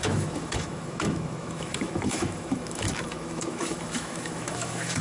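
Irregular sharp clicks and knocks as the entry door of an RV trailer is handled and pulled open, over a steady low hum.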